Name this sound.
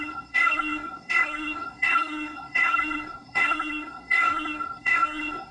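crossing bell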